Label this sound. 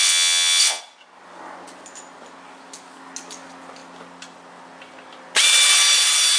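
air ratchet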